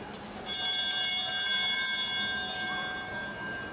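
A velodrome lap bell struck once just over half a second in, ringing out with several high tones that slowly fade over the next couple of seconds.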